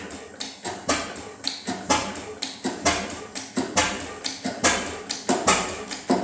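National KB 13 bhp horizontal hot-bulb oil engine running slowly, a sharp knocking beat roughly once a second with lighter clicks of the valve gear between.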